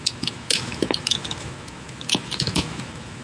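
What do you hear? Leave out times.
Typing on a computer keyboard: irregular bursts of key clicks.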